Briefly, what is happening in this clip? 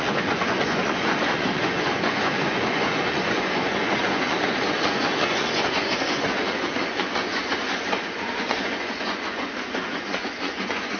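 Steam locomotive working hard as it hauls a goods train away, with a steady rapid chuff of exhaust and hissing steam.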